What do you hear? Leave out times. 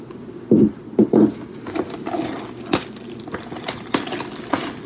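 Cardboard box of trading card packs being opened by hand.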